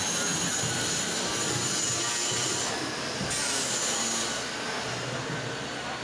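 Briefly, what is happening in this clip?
Steady machine whine over a hiss, with several high tones that drift slightly in pitch, from workshop machinery running continuously.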